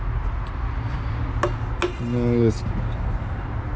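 Two sharp clicks, about half a second apart and the second louder, over a steady low background hum, followed by a short voiced 'mm'.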